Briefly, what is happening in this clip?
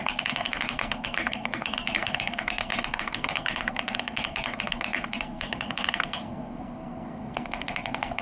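Typing on an Alpine65 custom mechanical keyboard built with a brass plate, full foam and lubed, filmed Creamsicle linear switches.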